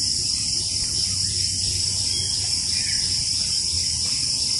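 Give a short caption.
Steady, high-pitched chorus of insects.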